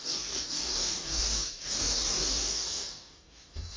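Paint being spread on a wall in rasping strokes: quick and regular at first, then longer continuous strokes, with a brief pause a little after three seconds.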